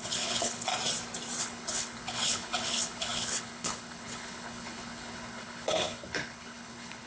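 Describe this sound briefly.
Pots and utensils being handled as dry rice vermicelli (bihon) goes into a cooking pot: a run of short crackles and rustles.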